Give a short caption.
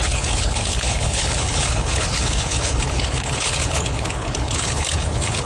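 Paper packets of instant grits being torn open and emptied, with scattered rustles and light clicks of handling.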